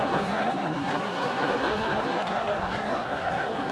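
Sitcom studio audience laughing, many voices together at a steady level.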